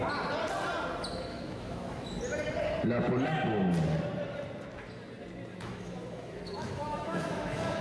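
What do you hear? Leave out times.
A basketball bouncing on a hard court during live play, echoing in a large gym, with players and onlookers shouting.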